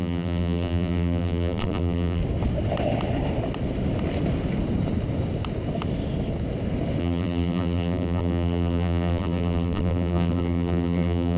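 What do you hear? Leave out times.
Mountain bike descending a leaf-covered forest trail.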